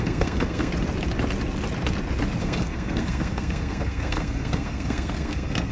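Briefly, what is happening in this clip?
Bubble-wrap packaging being handled and cut open with scissors: plastic crinkling with scattered small clicks and snips.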